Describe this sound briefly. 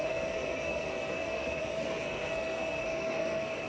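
Giana heavy-duty lathe running with its carriage traversing along the bed on longitudinal power feed: a steady mechanical drone with two constant whining tones.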